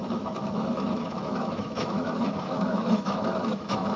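Honey extractor spinning cut, uncapped honeycomb frames, a steady mechanical whirring with light clicks and rattles. The spin flings honey out of the comb against the drum wall.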